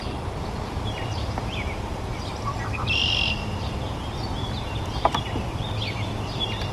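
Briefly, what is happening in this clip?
Small birds chirping now and then over a steady low outdoor rumble.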